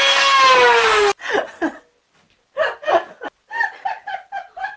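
Dremel rotary tool driving a popsicle stick machine gun, running with a high steady whine that winds down in pitch and cuts off about a second in. Then a person laughs in short bursts.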